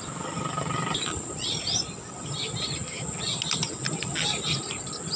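Birds chirping in short calls, with two sharp clicks in quick succession about three and a half seconds in.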